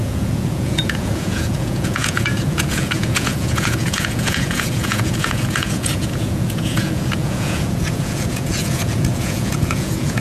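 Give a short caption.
Small screwdriver and hex key clicking and scraping against the plastic and metal parts of a mountain bike shifter as it is taken apart.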